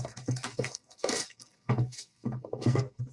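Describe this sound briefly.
Clear plastic wrapping crinkling and tearing by hand in a run of irregular rustling bursts as it is pulled off and crumpled.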